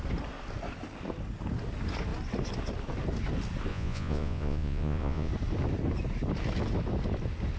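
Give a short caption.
Wind rushing over the microphone of a mountain bike descending a rough trail, with a constant rattle and many small knocks from the bike over rocks and roots.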